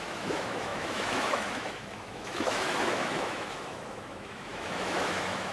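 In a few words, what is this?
waves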